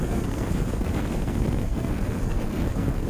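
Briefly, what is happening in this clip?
A moving bus, with steady road and engine rumble and air rushing over the microphone. A few faint knocks and rattles come through.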